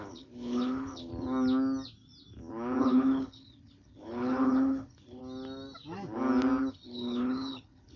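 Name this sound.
frog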